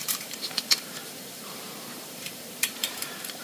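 A few faint, scattered small clicks as fingers handle the scooter motor's end cap and its spring-loaded brush plate.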